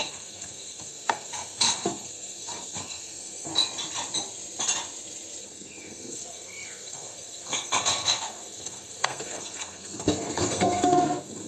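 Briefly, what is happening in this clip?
Kitchen knife cutting an onion on a cutting board: irregular knocks and taps of the blade against the board.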